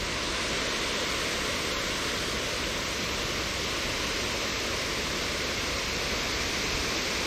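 Steady, unbroken rush of falling water, an even noise spread across low and high pitches.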